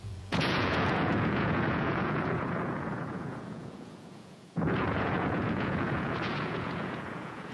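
Two large explosions of demolition charges blowing up a railway bridge, about four seconds apart. Each is a sudden blast followed by a long rumble that slowly dies away.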